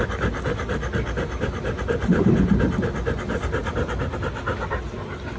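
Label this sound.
dog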